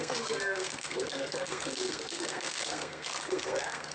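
Foil wrapper of a hockey card pack crinkling and being torn open by hand in quick, crackly bursts, with a faint voice underneath.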